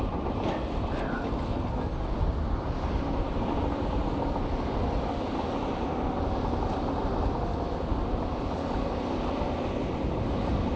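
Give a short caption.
Crawler bulldozer's diesel engine running hard with its steel tracks clanking as it pushes rock and gravel, a continuous heavy mechanical din.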